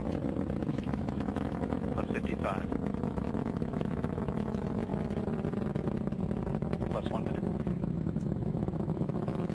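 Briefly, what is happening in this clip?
Engine noise of the Delta IV Heavy's three RS-68 rocket engines climbing after liftoff: a steady, dense rumble.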